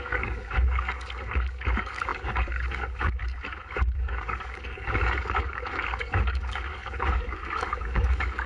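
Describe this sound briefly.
Choppy sea water splashing and slapping against a canoe's bow in short, irregular splashes, over a steady low rumble of wind on the action camera's microphone.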